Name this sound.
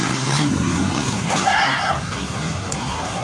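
dirt bike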